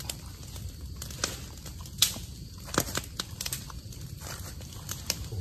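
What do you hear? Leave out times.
Dry leaves and twigs rustling, crackling and snapping at irregular moments as someone moves through undergrowth, over a steady low rumble.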